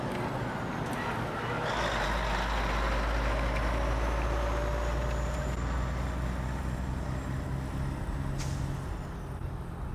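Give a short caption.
Truck engine sound running steadily as the toy vehicles drive off.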